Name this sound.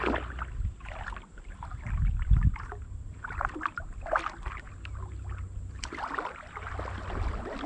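water splashing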